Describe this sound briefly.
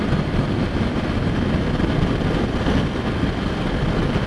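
Bajaj V15's single-cylinder engine running hard in fifth gear at about 90 km/h, under heavy wind rush on the helmet microphone.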